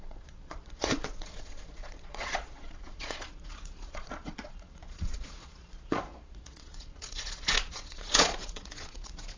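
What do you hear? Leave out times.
Plastic shrink wrap torn and crinkled by hand off a trading-card box, in irregular crackles with a few sharper tearing strokes.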